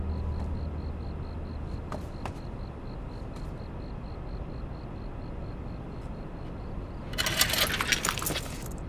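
A bunch of metal keys jingling in one burst of about a second and a half, about seven seconds in.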